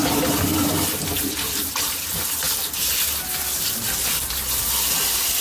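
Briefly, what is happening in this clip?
Kitchen tap running onto soaked wakame seaweed in a plastic colander in a stainless steel sink.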